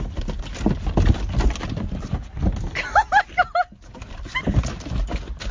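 A cat scrambling and thrashing inside a car, its body knocking and thumping against the seats and door. About two and a half seconds in comes a quick run of five short squealing cries, with one fainter cry a second later.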